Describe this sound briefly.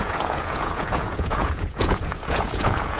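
Fatbike tyres rolling over a loose, rocky gravel track, with many rattles and clicks from stones and the bike, and wind rushing on the microphone.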